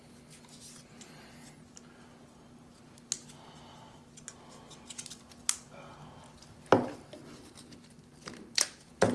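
Hands handling PVC union fittings and a roll of Teflon thread tape: soft rustling of the tape, then a few scattered sharp plastic clicks and knocks against the table, with a faint steady low hum underneath.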